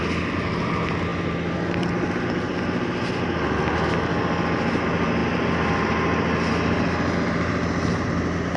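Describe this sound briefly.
Heavy diesel earthmoving machinery running steadily at an even engine pitch.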